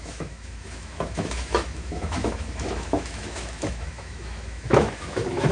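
Cardboard box of a non-stick cookware set and its plastic wrapping being handled, with rustling and a series of light knocks and taps. One louder thump comes about five seconds in.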